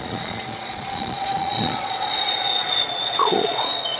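Electric ducted-fan motor of an LX MiG-29 radio-controlled model jet flying a fast pass, giving a steady high-pitched whine over wind rumble.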